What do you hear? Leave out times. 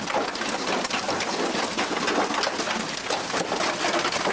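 Hailstorm: hail and rain pelting the ground and house in a dense, steady clatter of countless small impacts.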